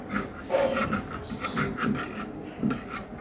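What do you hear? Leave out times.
Steel ladle scraping and knocking against the inside of a metal pressure cooker while thick cooked urad dal is stirred and mashed, in uneven strokes with sharp clicks.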